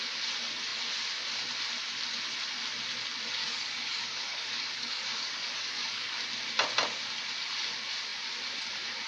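Beef adobo with diced potatoes sizzling steadily in a nonstick frying pan as it is stirred with a silicone spatula. Two sharp knocks close together about seven seconds in, the spatula striking the pan.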